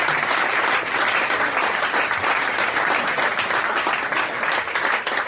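A seated audience applauding, many hands clapping together at a steady level.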